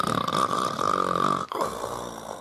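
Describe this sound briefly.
A person's exaggerated, comedic snoring: two long, rasping snores.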